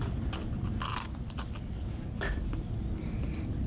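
A person biting into and chewing Oreo sandwich cookies, with a short sharp crunch about a second in and faint mouth and handling noises after it.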